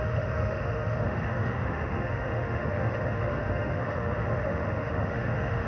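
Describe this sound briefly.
Underwater camera audio.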